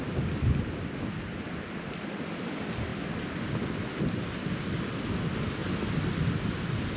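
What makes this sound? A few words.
wind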